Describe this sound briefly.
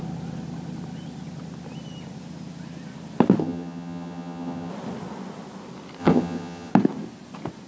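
Fireworks going off: a scattered series of sharp bangs at irregular intervals, some coming in quick clusters of two or three.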